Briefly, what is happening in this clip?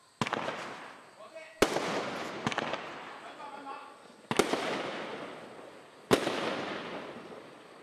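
A Skycrafter Sky Boss 110-shot fireworks cake firing its shots one after another.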